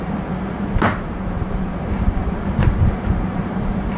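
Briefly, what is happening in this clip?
Kitchen knife slicing carrot on a plastic cutting board.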